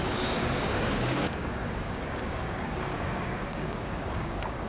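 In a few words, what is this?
outdoor ambience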